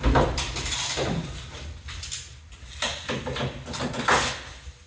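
Metal clunks and knocks from work at the open door and door frame of a Peterbilt 379 sleeper bunk, about four of them, the loudest a little after four seconds in.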